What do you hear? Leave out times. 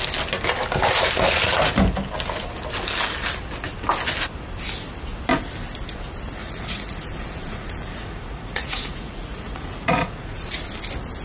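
Food-prep handling sounds.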